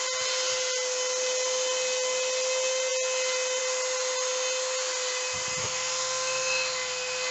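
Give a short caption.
Handheld electric rotary tool (die grinder) running at steady high speed with a high-pitched whine, its bit grinding and smoothing the resin of a sculpture's leg.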